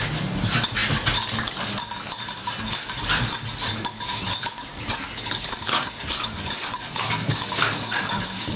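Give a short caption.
Bulldog puppies barking and yapping at each other in rough play, in short, irregular, high-pitched bursts.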